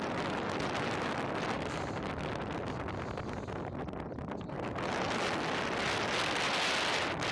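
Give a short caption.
Strong wind buffeting the microphone.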